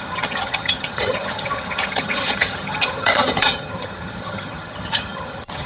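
Glass pot lid set onto a cooking pot, clinking against the rim in a quick cluster about three seconds in, with lighter clattering before it and one more tap near the end.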